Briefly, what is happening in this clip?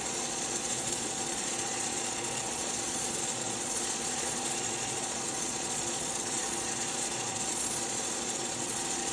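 Hottop coffee roaster in its cooling cycle: the cooling fan and the tray's stirring-arm motor run steadily, a constant motor hum over a hiss of moving air, as the just-roasted beans are stirred in the cooling tray.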